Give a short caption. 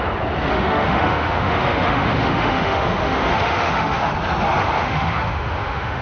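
Boeing 737 jet engines as airliners come in to land.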